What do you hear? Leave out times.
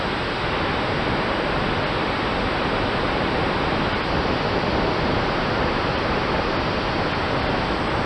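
Steady rush of airflow over the onboard camera microphone of a large-scale model aircraft in flight, with a faint steady tone running underneath.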